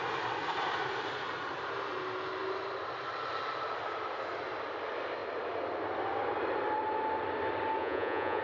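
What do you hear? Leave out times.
Jet airliner engines on a wet runway: a steady rushing roar that grows louder.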